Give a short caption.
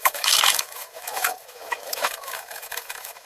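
Hands handling a stripped metal equipment chassis and its fan units: scattered light clicks and rustles.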